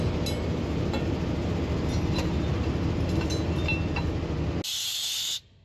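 Tractor engine idling steadily, with scattered light metal clinks as the baler's hitch is worked free. Near the end a short, loud hiss cuts in and stops abruptly.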